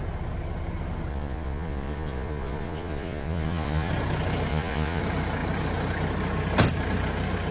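Diesel engine of a Hamm DV+ 70i tandem asphalt roller idling steadily. About halfway through it is heard from outside the cab and sounds fuller and brighter. A single sharp knock sounds near the end.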